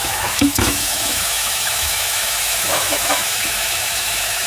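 Kitchen tap water running in a steady stream into a stainless steel sink and over plastic food containers as they are rinsed. A few light knocks of the containers come in the first second, and fainter ones about three seconds in.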